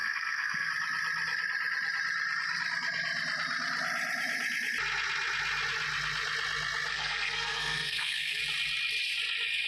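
A Tata SE1613 truck's diesel engine running steadily, heard close up as a loud rushing clatter; a low hum joins about five seconds in.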